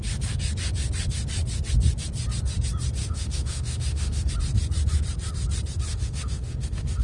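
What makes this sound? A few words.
scrub brush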